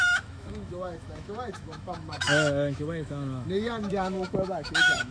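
Rooster squawking: three short, shrill squawks about two and a half seconds apart, the first right at the start and the last near the end.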